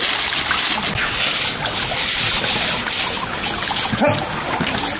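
Aluminium foil crinkling in hand over the trickle of a shallow stream, with one short dog bark about four seconds in.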